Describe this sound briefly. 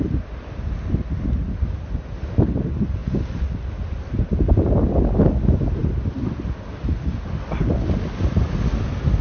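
Wind buffeting the microphone in gusts, a loud low rumble, over the wash of sea surf breaking against a stone harbour wall.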